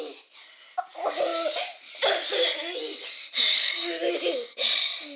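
Laughter in repeated short bursts, with breathy outbursts between them.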